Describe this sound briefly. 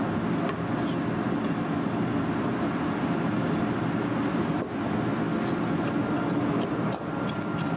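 Cleaver knocking and scraping now and then on a wooden cutting board as shellfish meat is cut, over a steady, loud kitchen hum.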